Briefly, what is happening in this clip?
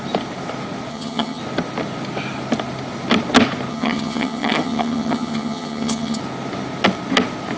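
Push-rod cable of a sewer inspection camera being pulled back out of the line.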